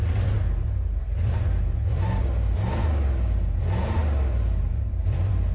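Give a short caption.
Carbureted V8-era engine of a 1979 Ford F-250 running, heard from inside the cab, revved up in several short blips over a steady idle. The owner blames its poor running on old gas and a troublesome carburetor.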